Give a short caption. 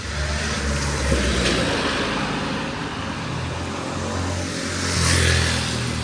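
Several motor vehicles driving past one after another, with engine hum and tyre noise.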